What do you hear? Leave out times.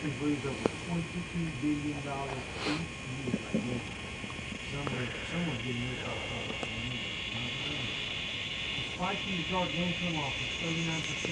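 Steady, high-pitched chorus of insects buzzing without a break.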